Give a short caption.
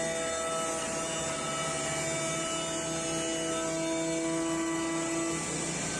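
Bacci Master CNC machining centre's spindle running and routing a curved wooden chair part. It is a steady high whine with lower tones that come and go as the cutter moves over the wood.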